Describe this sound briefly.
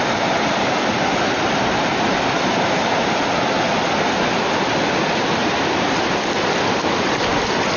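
Steady rush of water spilling over a low dam's weir into the pool below.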